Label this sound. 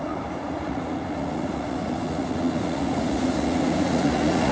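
freight train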